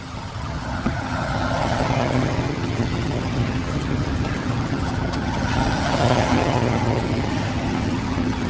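A motor vehicle's engine running steadily with a low hum, with two passing swells of road noise, a few seconds apart.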